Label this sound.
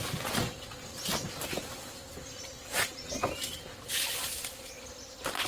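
rustling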